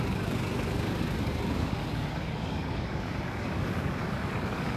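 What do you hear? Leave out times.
Road traffic noise.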